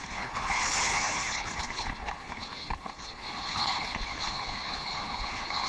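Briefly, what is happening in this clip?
Bicycle ridden off-road: a steady hiss of tyres rolling over rough ground, with frequent small clicks and rattles from the bike.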